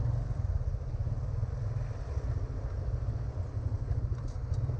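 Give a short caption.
Vehicle noise from riding along a road: a steady, loud low rumble.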